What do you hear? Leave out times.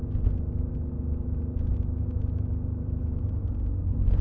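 A BMW R1250RS boxer-twin engine running under way, with a steady low rumble, heard from a recorder inside the rear seat bag.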